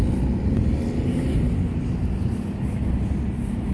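Steady low rumble of outdoor background noise picked up by a handheld phone's microphone.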